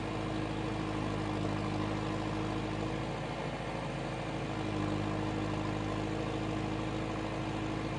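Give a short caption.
JCB 3CX backhoe loader's diesel engine running steadily while the backhoe arm digs, its note shifting slightly several times as the hydraulics take load.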